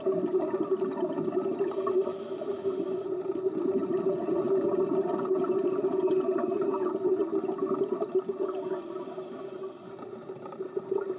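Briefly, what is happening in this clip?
Scuba diver breathing through a regulator underwater.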